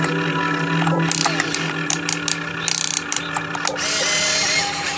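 Radio-controlled excavator's electric motors and gearing running with a steady pitched hum as the boom and bucket move, with a run of sharp clicks and rattles in the middle and a shift in the motor's pitch near the end.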